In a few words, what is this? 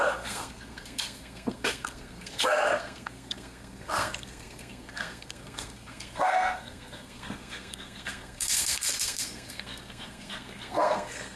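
dog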